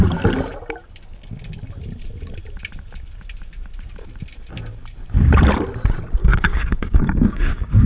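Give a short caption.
A diver breathing underwater through a regulator.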